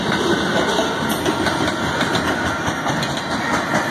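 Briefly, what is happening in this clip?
Short freight train rolling past at speed, boxcars, covered hoppers and a bilevel passenger coach going by, steel wheels clacking over the rail joints in a dense, steady stream of clicks.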